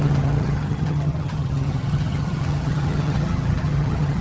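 Motorcycle riding along a road: engine and road noise as a steady low rumble.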